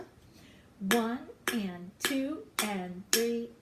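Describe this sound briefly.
A woman chanting rhythm counts in a steady beat, each count marked by a sharp percussive tap.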